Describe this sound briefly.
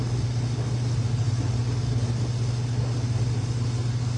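A steady low background hum with a faint even hiss, unchanging throughout.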